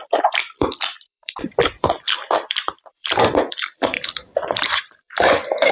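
Close-miked chewing and biting of a chicken curry meal, a run of short smacks and crunches, with one louder, longer crunch about five and a half seconds in.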